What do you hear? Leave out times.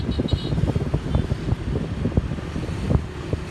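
Steady traffic noise from riding among motor scooters and cars on a city street: engines running, with rushing air over the microphone.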